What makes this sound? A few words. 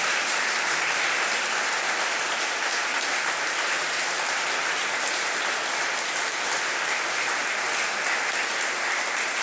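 applause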